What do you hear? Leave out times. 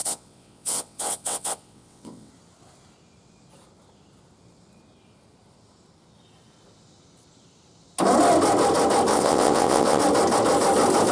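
Two quick series of short hisses from an aerosol can of starting fluid sprayed into the carburetor.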